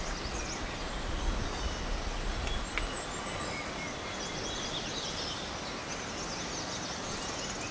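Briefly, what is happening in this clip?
Steady outdoor background with scattered short bird calls.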